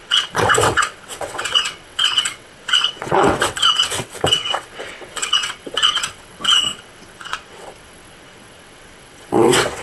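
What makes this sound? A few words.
dog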